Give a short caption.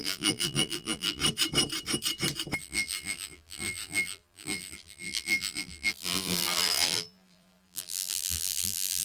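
Steel pick and scraper scratching rust out of the deep pits on an old Swedish axe head, starting as quick separate scratches and building into steady dense scraping.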